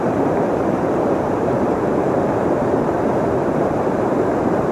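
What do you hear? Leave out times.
Steady rushing of fast-flowing, turbulent river water.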